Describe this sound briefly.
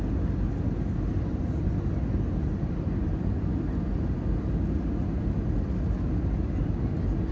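Steady low rumble of airliner cabin noise, unchanging in level.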